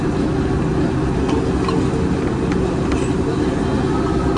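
Steady low background hum of restaurant room noise, with a few faint clicks.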